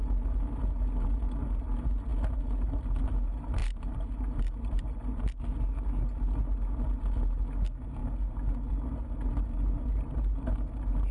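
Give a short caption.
Bicycle rolling over a gravel path: a steady rumble of tyres on gravel and low wind rumble on the camera microphone, with a few sharp clicks and rattles scattered through it.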